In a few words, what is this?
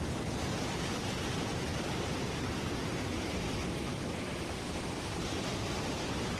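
ambient noise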